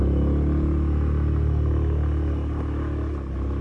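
KYMCO scooter engine running steadily while the scooter is ridden, a low, even drone that eases off slightly near the end.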